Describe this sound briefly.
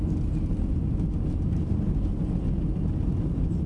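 Jet airliner's engines at takeoff power heard from inside the cabin: a loud, steady low rumble with a faint hum through it, during the takeoff roll and liftoff.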